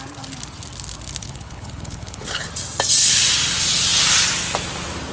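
Banh xeo batter ladled into a hot wok sizzles loudly about halfway through, strongest for a second or so, then eases off. Two short metal clinks ring out, one just as the batter goes in and one about two seconds later.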